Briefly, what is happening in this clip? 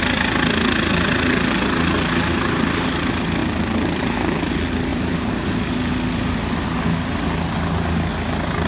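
Air-ambulance helicopter's rotor and turbine engine running steadily on the helipad.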